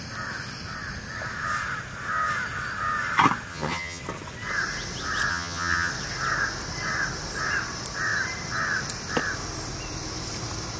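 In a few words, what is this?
bird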